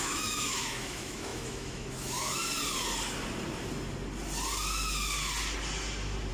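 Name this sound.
warning siren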